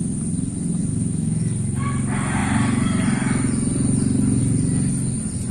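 Pangasius catfish splashing at the pond surface as they rise to take floating leaves, with a short burst of splashing about one and a half to two and a half seconds in, over a steady low hum.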